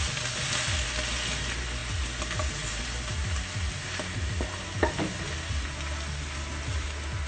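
Pickled beet stalks (pezik) with potato sizzling in a hot cast-iron pan while a wooden spoon stirs and scrapes them out onto a plate. There are a few spoon knocks, the loudest about four and a half seconds in, and the sizzle slowly dies down.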